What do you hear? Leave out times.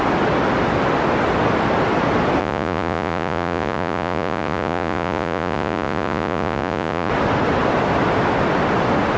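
Steam venting from a volcanic fumarole: a steady, unbroken hissing rush with no change in strength.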